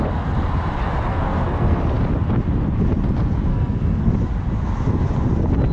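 Wind buffeting the onboard camera's microphone as the bike rides fast through traffic, a loud steady rumble, mixed with a van's engine and tyres running close alongside.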